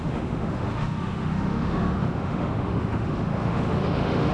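Steady wind rumble on the microphone of a motorcycle riding along at a constant speed, with the bike's engine and road noise beneath it.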